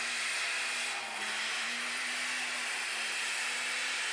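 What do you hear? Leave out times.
1949 Ford F1 race truck's twin-turbo diesel engine held at high revs through a burnout and donuts. Its note stays near steady.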